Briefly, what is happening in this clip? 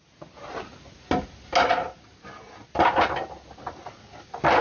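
Wooden planks knocking and clattering as they are handled and set down: a string of sharp wooden knocks, some with a short hollow ring, with light scraping in between.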